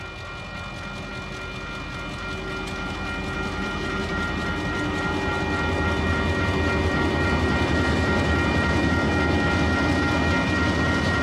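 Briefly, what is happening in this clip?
Level crossing bells ringing steadily while a Tasrail TR class diesel-electric locomotive approaches and passes with its freight train.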